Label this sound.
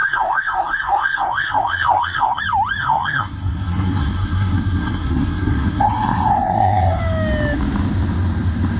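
siren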